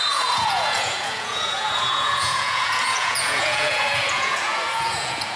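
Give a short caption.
Sound of a volleyball match in a large echoing gym: voices of players and spectators, irregular ball hits and thuds on the court, and a few short high-pitched tones.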